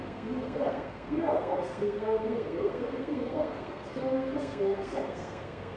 Stockholm Cityterminalen, Sweden - Stockholm main station
Main train station. People walking with luggage. Traffic announcement.
Recorded with Zoom H2n, 2CH, deadcat, handheld.
21 February 2019, 09:39